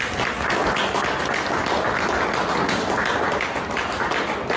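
Applause: a group of people clapping their hands, with single sharp claps standing out in a quick, uneven patter.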